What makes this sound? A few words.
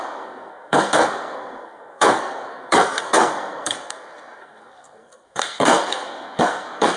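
gunshot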